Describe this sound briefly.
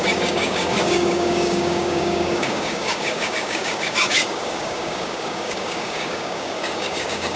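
A small flat needle file rasps in quick short strokes against the window edges of a thin brass train-car side panel, bevelling them to a slant. A few sharper clicks stand out.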